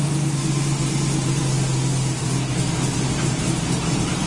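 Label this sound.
truck engine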